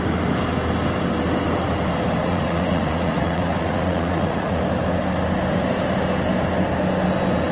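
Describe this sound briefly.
Case TR340 compact track loader's diesel engine running steadily with its rotary brush cutter spinning through brush.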